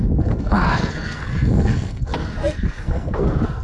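Wind rumbling on the microphone over sea noise around a small open boat, with a burst of louder hiss about a second in and faint low voice sounds near the end.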